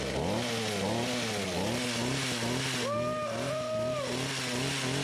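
Echo HC150 hedge trimmer's small two-stroke engine running on its new aftermarket carburetor, revved up and down several times, its pitch rising and falling. A higher whine comes in twice, briefly, about two and a half to three and a half seconds in. The throttle is now answering, where before the engine held at a high idle.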